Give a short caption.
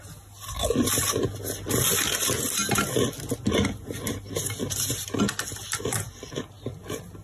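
Chalky, crumbly chunks of boiled brick crunching and crumbling as they are broken.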